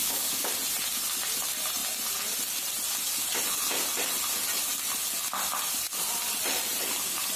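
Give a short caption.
Masala-coated fish pieces shallow-frying in hot oil on a flat tawa: a steady sizzle with scattered pops and crackles.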